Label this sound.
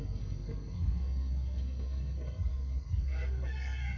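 goose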